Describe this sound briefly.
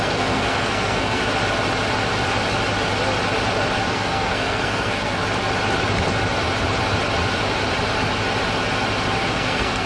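Outboard motor of a fishing boat running at idle, a steady low hum, as the boat backs off its trailer and moves slowly across the water.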